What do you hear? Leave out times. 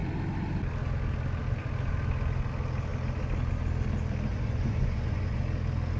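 Nissan Patrol Y60 4x4 engine running steadily at low revs.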